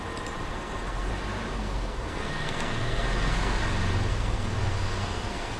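Steady background noise with a low rumble that swells about halfway through and eases near the end.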